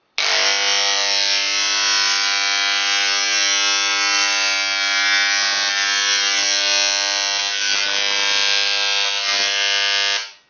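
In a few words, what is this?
hair clippers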